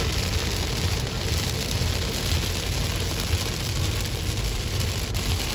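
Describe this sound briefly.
Steady road noise inside a car driving on a wet motorway in the rain: a low rumble of tyres and engine under the hiss of rain and road spray.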